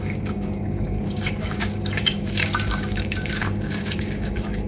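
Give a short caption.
Orange juice dripping and splashing into a stainless steel bowl as orange halves are squeezed by hand, with small squelches from the fruit. A steady low hum lies underneath.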